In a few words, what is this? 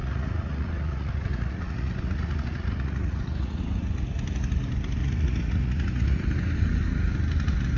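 traffic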